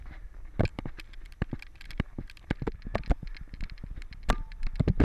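Jostling of a camera carried by a running person, with his footfalls: irregular knocks and crackles, several a second, over a low wind rumble. The loudest knock comes near the end.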